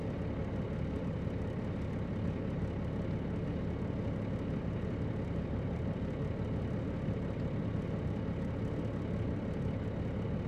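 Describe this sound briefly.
Steady drone of a 2007 MCI D4500CL coach's Caterpillar C13 ACERT diesel, heard from aboard the bus. It holds an even pitch and loudness, with no gear changes or revving.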